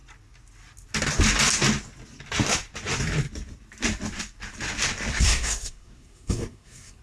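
Rustling and scraping as a stack of plastic beehive foundation sheets is handled and moved out of a cardboard box, in several irregular bursts. There is a dull thump about five and a half seconds in and a short knock a second later.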